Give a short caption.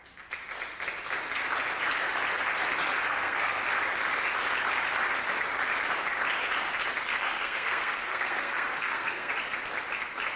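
The last held chord of a bassoon quartet dies away.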